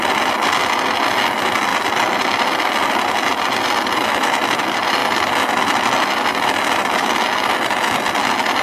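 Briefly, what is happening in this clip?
Gas torch flame burning steadily with a constant hiss, firing vitreous enamel on a copper piece from below.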